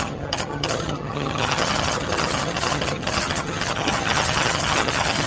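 A large outdoor crowd talking and calling out all at once, a steady babble of many overlapping voices with no single voice standing out.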